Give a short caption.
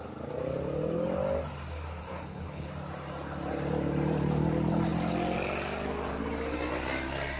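Heavy diesel box trucks pulling round a tight bend and passing close by, their engines running loud.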